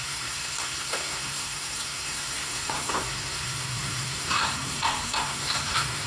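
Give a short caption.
Leafy greens sizzling steadily as they stir-fry in a pan over a gas flame.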